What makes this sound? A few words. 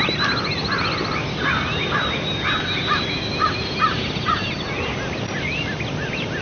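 wild turkey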